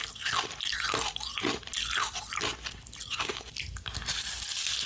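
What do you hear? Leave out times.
Close-up eating sounds: biting and crunchy chewing of sorbet in a black waffle cone topped with crunchy candy sprinkles. There are many small crackling crunches, with a few louder bites mixed in.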